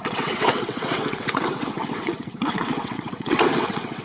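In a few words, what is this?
splashing water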